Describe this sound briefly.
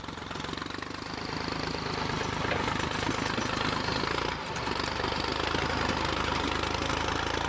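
Farm tractor's diesel engine running steadily while it pulls a log-loaded forestry trailer through snow.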